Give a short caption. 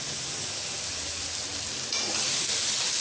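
Cut brinjal and drumstick pieces sizzling in hot oil in a steel kadai.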